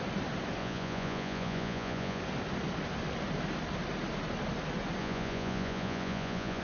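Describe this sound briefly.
Large waterfall plunging onto rocks and into the white-water torrent below, a steady, even rush of falling water.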